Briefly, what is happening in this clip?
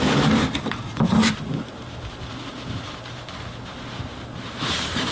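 Craft knife blade cutting through thin vegetable-tanned leather.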